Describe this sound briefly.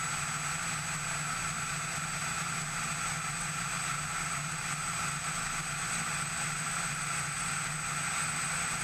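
Subaru engine and propeller of a Quickie Q2 homebuilt aircraft running steadily in flight, heard from a camera mounted outside on the airframe, with airflow noise over the microphone. The engine note holds even throughout, with no change in power.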